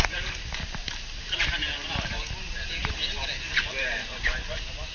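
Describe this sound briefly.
Indistinct voices of a group of men chatting.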